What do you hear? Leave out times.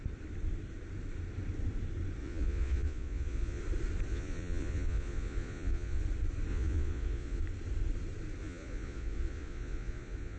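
Rushing whitewater of a river rapid heard from a paddleboard, with wind buffeting the microphone as a low rumble. The sound is steady, swelling louder in spells.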